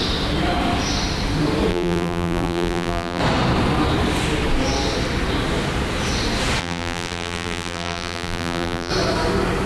Shomrei Hahar St, Jerusalem - Corridor at Hebrew University
Corridor at hebrew university.